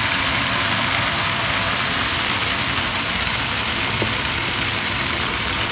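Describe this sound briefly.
Masala-coated fish pieces frying in hot oil: a steady sizzle.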